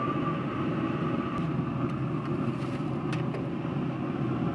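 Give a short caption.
Steady loud whirring rush and hum of a Pit Boss Navigator pellet grill running with its lid open, its fan and fire pot going at baking heat.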